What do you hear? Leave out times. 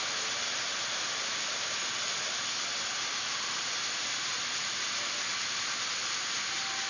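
N700 series Shinkansen passing through the station at speed.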